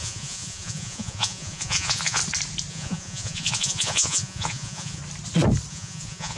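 Macaques grooming each other: quick sharp clicks and smacks in clusters, like lip-smacking and picking at fur, with a loud low thump about five and a half seconds in.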